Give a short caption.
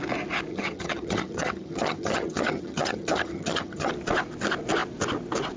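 A kitchen knife chopping fresh dill on a plastic cutting board.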